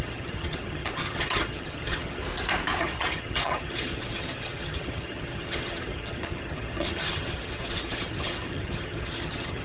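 A cardboard trading-card box and its wrapped pack being handled: a few sharp clicks and crinkles of packaging, one about one and a half seconds in and a cluster around three to four seconds in, the last the loudest. After that there is only faint rustling.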